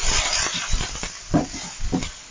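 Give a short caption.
Chopped onion sizzling in hot chili oil in a nonstick frying pan.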